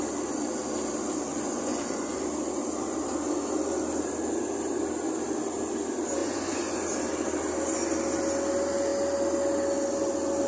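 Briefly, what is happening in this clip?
Steady road and engine noise of a car driving along a road, heard from inside the vehicle, with a faint whine that wavers slightly in pitch. Steady high-pitched tones run over it.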